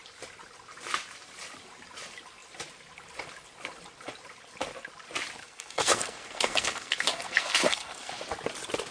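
A shallow forest stream trickling over rocks, with footsteps in rubber boots stepping on dry leaves and wet stones. The steps come thick and louder from about six seconds in.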